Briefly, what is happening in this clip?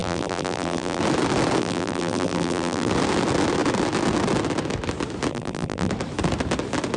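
Aerial fireworks crackling overhead.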